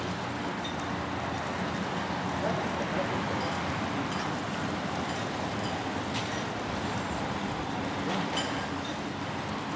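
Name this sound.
car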